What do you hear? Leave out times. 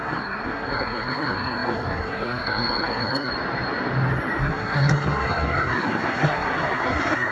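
Steady hum of city road traffic from the street below.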